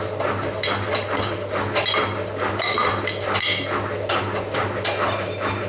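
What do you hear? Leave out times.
Miele Navitronic front-loading washing machine tumbling a load of work clothes in wash water.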